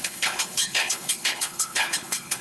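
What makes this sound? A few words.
griddle spatula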